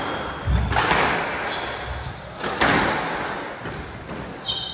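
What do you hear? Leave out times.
Squash rally.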